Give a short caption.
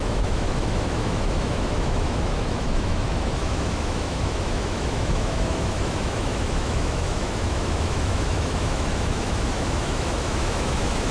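A few faint bird chirps.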